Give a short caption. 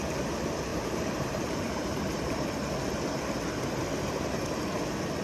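A shallow, rocky stream rushing and splashing over stones in a steady, continuous flow.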